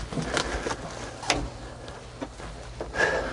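Foil-faced insulation padding being pressed and handled by hand on a truck cab floor: rustling and crinkling with a few sharp taps.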